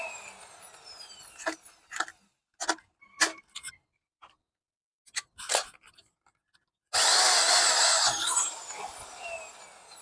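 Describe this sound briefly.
Electric drill boring holes through aluminium box tubing in three short bursts, each trailing off. Between the bursts come sharp clicks and snaps from a hand pop-rivet gun setting rivets and from metal parts being handled.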